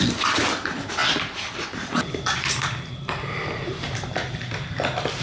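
A Staffordshire bull terrier puppy and an adult Staffy playing together: scuffling, with short dog noises.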